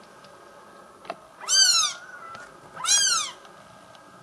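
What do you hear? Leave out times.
Young Bengal kitten mewing over and over: about fifteen short, high calls that each rise and fall in pitch, often coming in pairs with short pauses between.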